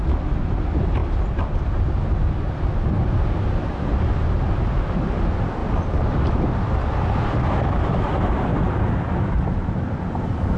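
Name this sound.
bicycle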